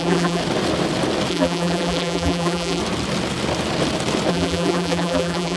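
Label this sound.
rain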